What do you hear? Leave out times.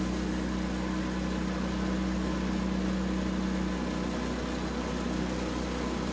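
Woodland Mills HM122 portable bandsaw mill running, its gas engine under load as the band blade cuts along an ash log.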